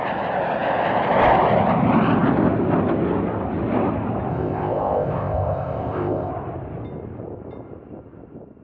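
Saab JAS 39 Gripen fighter's single jet engine on landing approach with its gear down, a loud jet noise that swells to a peak about one and a half seconds in, holds, then fades away over the last few seconds as the aircraft passes.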